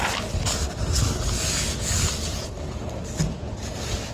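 Paper pages of a notebook being turned by hand and pressed flat, a rustling of paper that is busiest in the first two seconds or so and quieter after.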